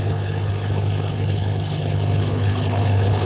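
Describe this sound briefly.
Capsule coffee machine's pump running with a steady, loud hum and a buzz of overtones as it forces hot water through the capsule for a small espresso, coffee streaming into the mug.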